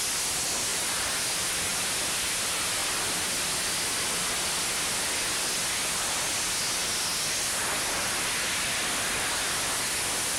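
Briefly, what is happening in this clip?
Steady loud hiss of several cutting torches on a gantry cutting machine burning through wet steel plate.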